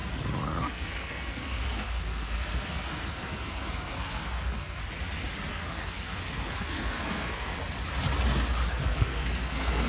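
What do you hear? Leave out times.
Small waves washing onto a pebble beach.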